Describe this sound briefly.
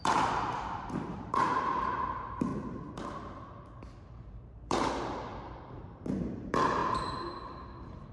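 Pickleball doubles rally: about ten sharp pops of paddles striking the plastic ball and the ball bouncing on the floor, each ringing on in the gym's echo. A few short high squeaks sound between the hits.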